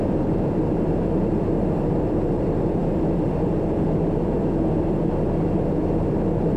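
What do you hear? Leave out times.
Steady cabin drone of the Daher TBM 960's turboprop engine and propeller in flight, heard from inside the cockpit. It is even and unchanging, a low hum with a few steady tones in it.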